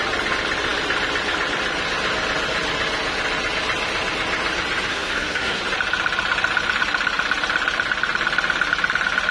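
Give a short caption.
Vertical band sawmill running and cutting through a teak log, a steady mechanical drone.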